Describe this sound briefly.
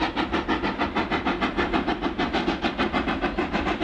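LMS Ivatt Class 2 tank locomotive 41312 working a freight train under steam, its exhaust beating in a fast, even rhythm over the rolling of the wagons.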